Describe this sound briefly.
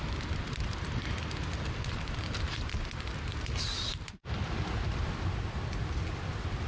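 Open wood fire crackling, with many sharp pops scattered over a steady low rumble.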